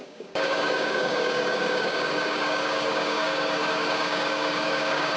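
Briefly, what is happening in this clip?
Metal lathe running steadily while turning a metal workpiece.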